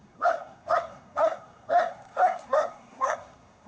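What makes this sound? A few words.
dog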